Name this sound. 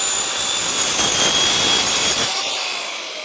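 jigsaw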